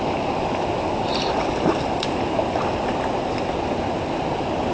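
Shallow river running over rocks: a steady rush of flowing water, with a few faint ticks.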